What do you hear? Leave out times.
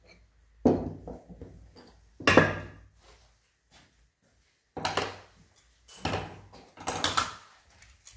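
Irregular knocks and clinks of loose metal engine parts being handled and set down, coming in short separate clusters with quiet gaps between them.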